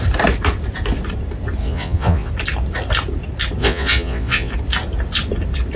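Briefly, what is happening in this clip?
Close-miked mouth sounds of eating rice and dal by hand: chewing with many quick wet lip smacks and clicks, and fingers squishing rice into the dal.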